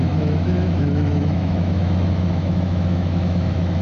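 Diesel engines of a Taiwan Railway DR2800-series diesel multiple unit running at the platform with a steady low drone.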